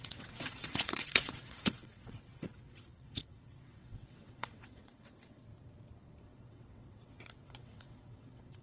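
Crickets trilling as one steady high tone throughout. Footsteps crunch and brush crackles through dry vegetation for the first two seconds, then a few scattered snaps of twigs follow.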